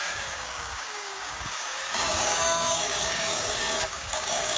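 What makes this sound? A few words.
power tool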